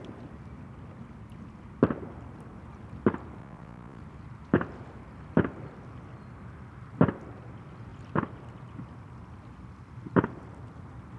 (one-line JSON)
{"title": "Habneeme Beach, fireworks and swans", "date": "2010-05-17 22:22:00", "description": "evening sounds at Habneeme beach near Tallinn", "latitude": "59.51", "longitude": "24.81", "altitude": "7", "timezone": "Europe/Tallinn"}